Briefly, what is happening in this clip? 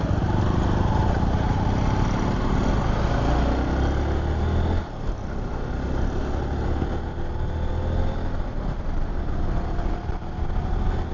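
Motorcycle engine running at highway speed, about 75 km/h, under heavy wind blast on a chest-mounted action camera's microphone.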